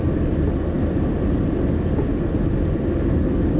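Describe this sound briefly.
Steady engine and road noise of a car driving at a constant pace, heard from inside the cabin. It holds an even low hum with no sudden events.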